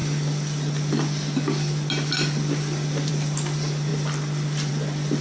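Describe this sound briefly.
Wooden chopsticks clicking against a ceramic plate as they are set down.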